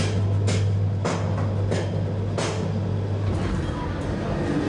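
Traction elevator car travelling in its shaft: a steady low motor hum with regular clicks that come further apart as the car slows. The hum stops about three and a half seconds in as the car comes to rest.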